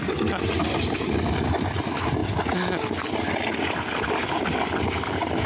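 Sun-dried corn kernels scraped across a concrete floor by wooden pushers, rattling and hissing in a steady, dense crackle of many small clicks.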